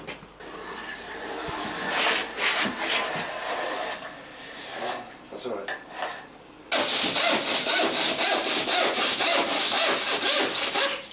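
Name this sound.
hand saw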